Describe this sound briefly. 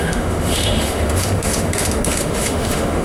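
Scattered light clicks and ticks of an Olympus XA-2 compact camera's plastic body and its clip-on A11 flash being handled and turned in the hands, over a steady low hum.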